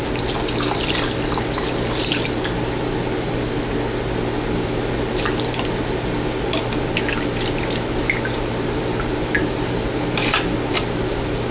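Chicken broth poured through a mesh strainer and funnel into a glass mason jar: liquid splashing and dripping in short spells, with a few light clicks, over a steady low hum.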